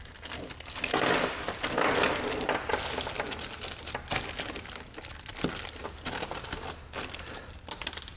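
A plastic zip-top storage bag crinkling as bolts are bagged and the bag is pressed flat, with a few sharp clicks near the end.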